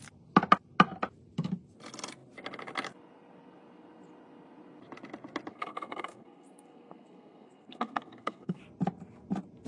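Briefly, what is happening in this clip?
Grocery packaging and clear plastic storage containers being handled: cardboard and wrappers rustling, a long rush of dry O-shaped cereal poured into a plastic canister, and many sharp clicks and taps as lids are pressed shut and items are set into plastic bins.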